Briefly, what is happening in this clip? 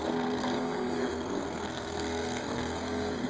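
Riding lawn mower engines running together, their revs wavering up and down as the mowers shove against each other.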